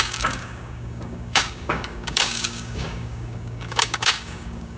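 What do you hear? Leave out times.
Airsoft gun firing single shots.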